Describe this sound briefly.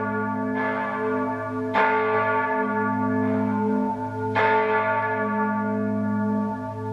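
Five church bells of the Archabbey of St. Ottilien (bells 2, 4, 5, 6 and 8, tuned a°, c♯', e', f♯', a') ringing together in a full peal.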